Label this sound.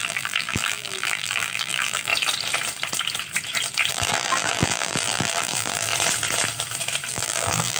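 frying oil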